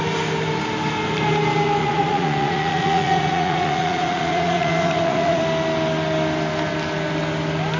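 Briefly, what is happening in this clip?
Fire engine's mechanical siren winding up quickly.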